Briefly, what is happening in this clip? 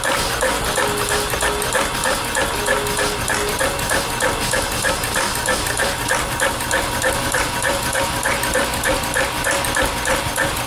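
Janome Combi DX 502 sewing machine sewing a straight stitch on its slow speed setting.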